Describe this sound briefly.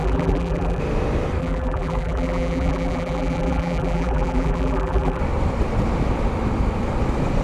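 Honda Africa Twin 1000's parallel-twin engine running at road speed, mixed with steady wind rush on the rider's camera.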